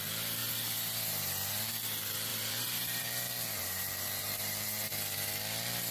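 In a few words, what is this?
brushcutter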